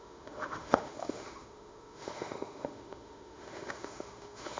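A foot massager's small electric air pump runs with a low hum, inflating the fabric air bellow while it is squeezed by hand, with light rustling and crinkling of the fabric. The pump keeps running even under a hard squeeze, which the owner takes to mean it runs on a timer rather than sensing pressure.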